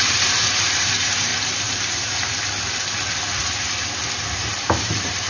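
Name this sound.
frying pan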